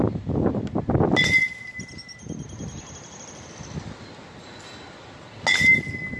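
Rough scuffing and rustling at first, then two sharp metallic pings about four seconds apart: a Louisville Slugger Omaha aluminium baseball bat striking a ball, each strike followed by a ringing tone of a second or more.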